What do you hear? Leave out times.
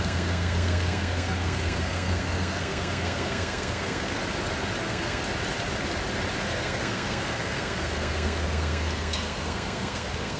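Heavy rain mixed with hail pelting the street and road surface, a dense steady hiss.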